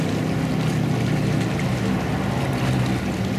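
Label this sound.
motorboat engine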